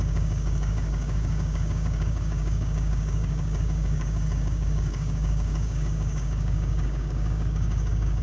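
LLY Duramax V8 turbodiesel idling steadily at about 1000 rpm just after a cold start, heard from inside the cab. The old injectors are ones the owner suspects are leaking.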